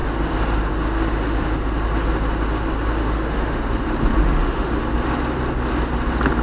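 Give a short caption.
Steady road noise of a car driving on wet pavement, heard from inside the cabin: a low rumble with the hiss of tyres on the wet road.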